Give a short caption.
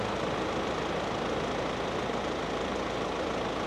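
A Trenord ATR 115 diesel railcar running past over the level crossing.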